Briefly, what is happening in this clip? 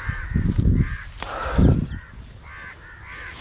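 Crows cawing over and over.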